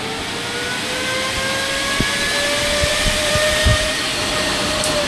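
AVC DBPF1238B8G server fan spinning up, its whine and rush of air rising steadily in pitch and loudness, then beginning to drop just before the end. A few low thumps in the middle.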